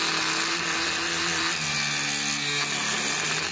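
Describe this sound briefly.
Small electric power tool motor running under load.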